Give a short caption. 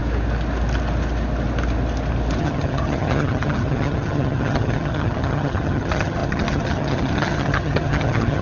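A JR Central 313 series electric train standing at a station platform: a steady low hum from its idling on-board equipment, with scattered small clicks and knocks from around the platform.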